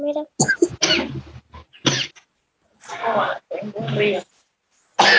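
Several short bursts of coughing and indistinct voice sounds from children on a video call, separated by brief silences.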